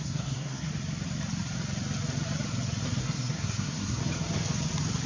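An engine idling steadily: a low, even drone with a fast pulse.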